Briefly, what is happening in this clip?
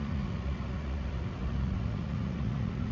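Nissan GT-R T-Spec's 3.8-litre twin-turbo VR38DETT V6 idling steadily.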